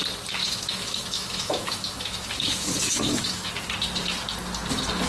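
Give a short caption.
Hot oil sizzling and crackling in a steel wok.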